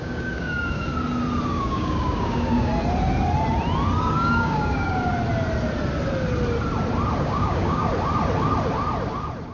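Emergency-vehicle siren with slow rising and falling wails, two siren tones gliding past each other. About seven seconds in it switches to a fast yelp of about three cycles a second. A low rumble runs underneath, and everything fades out near the end.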